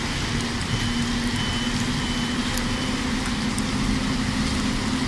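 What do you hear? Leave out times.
Steady rain of a heavy downpour.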